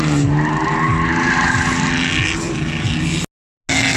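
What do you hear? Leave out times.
BMW E36 drift cars sliding through a corner: the engine revs up and down over and over while the rear tyres squeal and skid.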